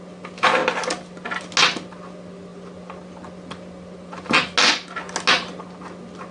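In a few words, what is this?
battery cells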